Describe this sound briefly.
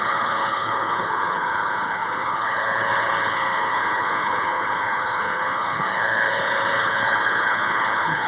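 Handheld cordless pet hair vacuum's small motor whining steadily while it is run over a cat's fur, its pitch dipping briefly several times.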